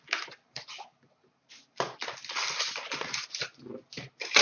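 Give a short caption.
Hands handling trading cards and their packaging on a glass counter: irregular rustling and light taps, in short bursts with brief pauses between them.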